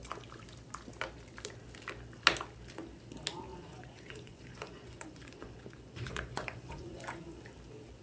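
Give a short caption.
Wet wigs being squeezed and worked by hand in soapy water in a sink: irregular soft squishes and small clicks.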